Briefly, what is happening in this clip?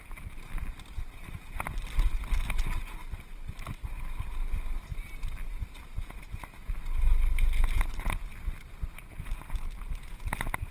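Mountain bike clattering over a rough dirt downhill trail: a steady rattle of the bike with sharp knocks from bumps.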